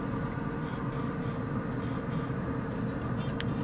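Pellet grill running: a steady hum from its fan with a faint steady whine over it, and one short click near the end.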